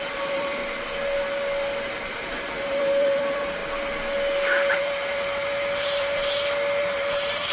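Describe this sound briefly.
Dyson DC33 Multifloor upright vacuum cleaner running with a steady motor whine as it is pushed back and forth over a carpet mat.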